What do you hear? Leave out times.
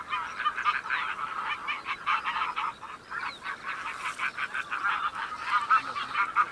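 A flock of wild geese calling: many short honks overlapping in a continuous chatter.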